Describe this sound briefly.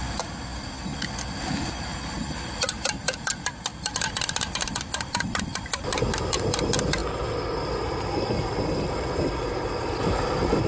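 Steady rumbling hiss of a portable gas stove's burner under a pan of boiling ramen broth.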